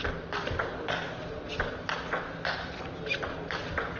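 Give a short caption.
Table tennis rally.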